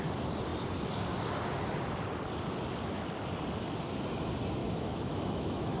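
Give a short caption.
Ocean surf breaking and washing up a sand beach, with wind buffeting the microphone.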